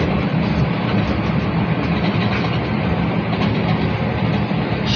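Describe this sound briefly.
Cabin noise of a Volvo BZL electric bus under way.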